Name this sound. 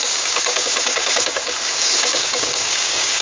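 kitten paws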